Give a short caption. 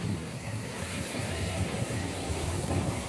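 Ocean surf breaking on a sandy beach.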